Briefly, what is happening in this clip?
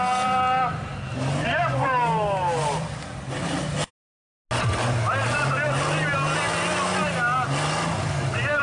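Off-road 4x4 truck engine revving hard and labouring, its pitch rising and falling, as the truck churns through deep mud.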